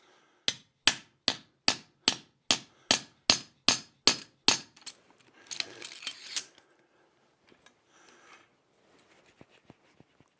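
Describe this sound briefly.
Light metal-on-metal taps and clinks as a turned collar and the bar of an anvil hold-down clamp are seated in the anvil's pritchel hole.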